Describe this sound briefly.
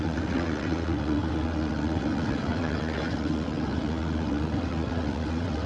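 Fire truck engine running steadily to drive its water pump while a hose sprays, a constant low drone, with the voices of a crowd of onlookers.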